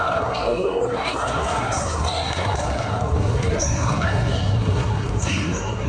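Basketball game sounds in a large echoing gym: sneakers squeaking in short high chirps on the hardwood floor, the ball bouncing, and players' and spectators' voices.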